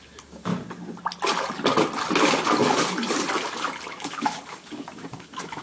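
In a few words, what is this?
dog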